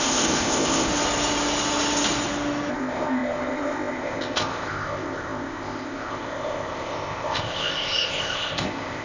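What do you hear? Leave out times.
FE 332 CNC horizontal band saw running under power with a steady hum.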